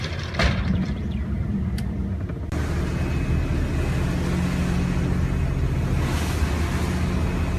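Twin Detroit Diesel Series 60 inline-six marine diesels running at wide open throttle on a sea trial, a steady low drone heard from the pilothouse from about two and a half seconds in, running normally on their new exhaust risers. Before that, a lower engine hum with a single sharp knock about half a second in.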